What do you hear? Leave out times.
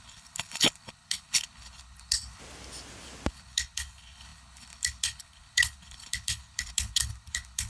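Plastic clicks from a Triumph TR7 dashboard headlight rocker switch being put back together and worked by hand.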